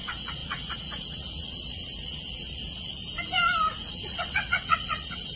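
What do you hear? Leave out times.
A steady high-pitched insect chorus from the forest runs throughout.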